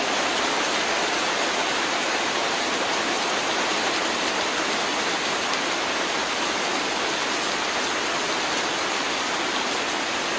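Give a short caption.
Heavy rain pouring down steadily on leaves and river water, an even, unbroken hiss.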